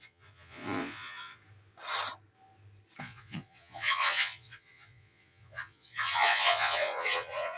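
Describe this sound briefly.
Hands swishing chopped bottle gourd leaves in a basin of water and lifting out dripping handfuls: a string of separate splashes and drips.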